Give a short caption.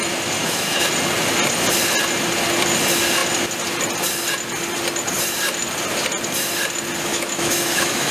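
Aluminium aerosol can production line machinery running: a dense, steady mechanical clatter with a constant humming tone and continual small clicks.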